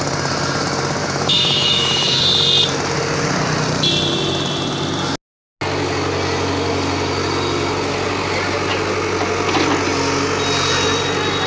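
Tata Hitachi EX70 excavator's diesel engine running steadily while digging. A loud high-pitched tone sounds twice in the first half, and a fainter one near the end.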